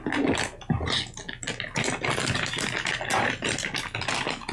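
A small plastic packaging pouch being handled and torn open, a quick irregular run of crinkling and crackling.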